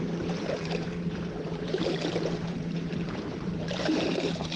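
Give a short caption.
A boat engine hums steadily under lapping, trickling water.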